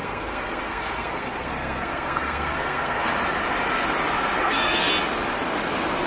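Road traffic at a busy intersection: a steady wash of passing vehicles and tyres, with a low engine rumble in the first half. A short hiss comes about a second in, and a brief high-pitched tone about four and a half seconds in.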